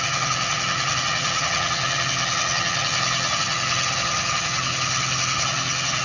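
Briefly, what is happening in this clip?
Mahindra 575 DI tractor's four-cylinder diesel engine running steadily while pulling a rotavator that is tilling the soil.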